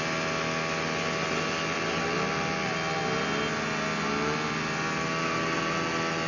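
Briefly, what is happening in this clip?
Honda motorcycle engine running loud and held at one steady, unchanging note, with no rise or fall in revs.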